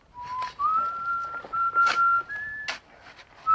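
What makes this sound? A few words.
whistling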